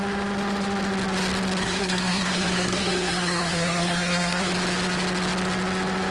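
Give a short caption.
Race car engine running hard at high revs.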